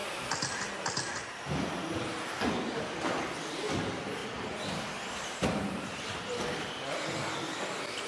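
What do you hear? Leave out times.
Electric RC 2WD buggies running on a carpet track: a high-pitched whine comes and goes as they pass, over steady tyre and drivetrain noise, with several sharp thuds from the cars landing or hitting the track.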